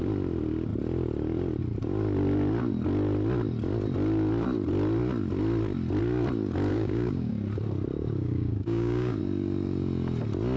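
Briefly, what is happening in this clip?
Small single-cylinder four-stroke pit bike engine revving up and down with the throttle while ridden over a rough, rocky dirt trail, with the bike's frame and parts clattering over the bumps.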